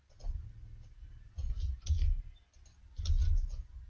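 Computer keyboard being typed on in three short bursts of clicks, each a second or so apart.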